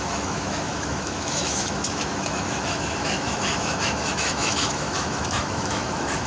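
A dog panting close by over a steady low background rumble, with one short low thump near the end.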